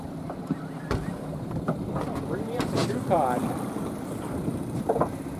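Boat engine running at a steady low idle, with wind noise on the microphone and a couple of sharp knocks.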